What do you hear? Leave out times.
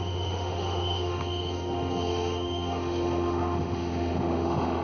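Radio-controlled model jet flying overhead.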